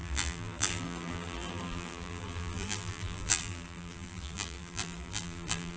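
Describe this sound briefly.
Sharp chops and scrapes of a small hand sickle striking the soil as it cuts weeds at their roots.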